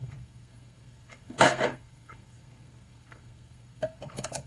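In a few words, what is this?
lampshade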